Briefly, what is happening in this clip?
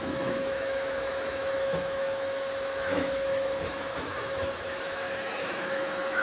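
A few footsteps on a wooden floor.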